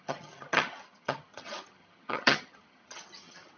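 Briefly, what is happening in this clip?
Cardboard trading-card boxes set down and knocked on a wooden tabletop.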